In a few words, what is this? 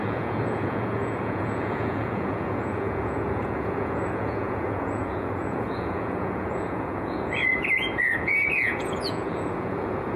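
blackbird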